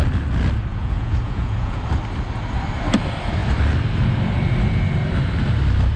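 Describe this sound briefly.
Road traffic noise: motorbikes and cars running along a busy city street under a steady low rumble.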